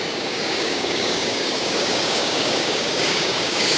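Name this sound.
ocean waves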